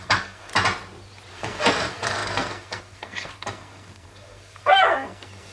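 Newborn Doberman puppy giving one short squeal about four and a half seconds in, rising briefly and then dropping in pitch. Before it come a few short, noisy bursts of scuffling against the blanket, over a steady low electrical hum.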